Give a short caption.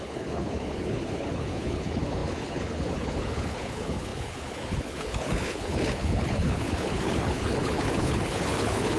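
Whitewater rapids rushing and churning around a raft drifting through them, with wind buffeting the microphone.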